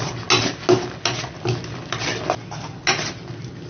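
A spoon stirring thick masala paste frying in oil in a stainless steel kadai, clinking and scraping against the pan about five times at uneven intervals over a faint sizzle. The paste is being stirred until the oil separates from it.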